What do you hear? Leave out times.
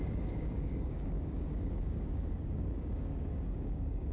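Airbus A320 jet engines and airframe heard from inside the cabin at the window during the takeoff run: a loud, steady low rumble.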